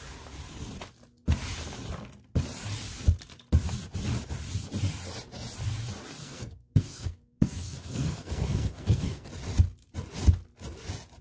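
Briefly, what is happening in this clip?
Dry mixed debris (dirt, confetti, grit and small gems) being rubbed and scraped, a scratchy crunching with no motor sound.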